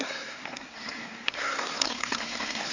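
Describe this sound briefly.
Mountain bike rolling along a dirt forest trail.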